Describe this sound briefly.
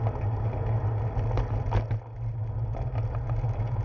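Bicycle rolling along a paved street, heard through a handlebar-mounted GoPro.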